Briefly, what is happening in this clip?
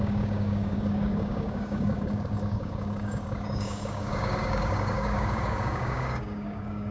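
Diesel engine of an articulated Karosa city bus running at close range, a steady low drone.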